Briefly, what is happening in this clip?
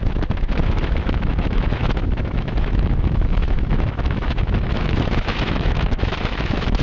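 Wind buffeting the microphone: a loud, continuous rough rushing that swells and eases.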